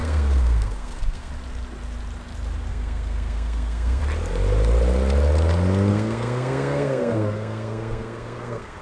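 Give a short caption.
Mini Cooper S engine revved again and again.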